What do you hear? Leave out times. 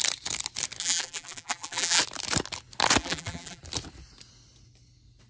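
Foil wrapper of a Panini Absolute Football trading-card pack being torn open and crinkled in the hands.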